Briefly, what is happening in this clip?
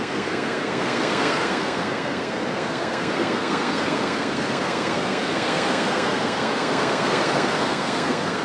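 Ocean surf: a steady wash of breaking waves with gentle swells.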